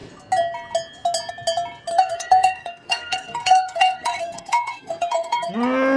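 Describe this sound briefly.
Cowbells on grazing cattle clanking continuously with a ringing tone.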